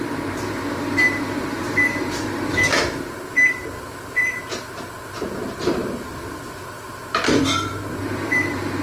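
Kitchen sounds with a steady appliance hum, about six short high beeps, and two louder clunks about four and a half seconds apart, like a cupboard or appliance door being opened and shut. The hum fades between the clunks and returns after the second.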